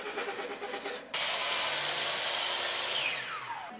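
Machine-like whirring noise that turns abruptly louder and harsher about a second in, and ends with a whine falling steadily in pitch.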